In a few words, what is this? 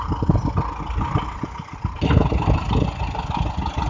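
tractor engine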